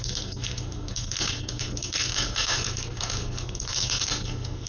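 Sealed plastic packaging of mystery toy containers being opened by hand: crinkling and rustling with sharp plastic clicks, in several short spells, the loudest about two seconds and four seconds in, over a faint steady hum.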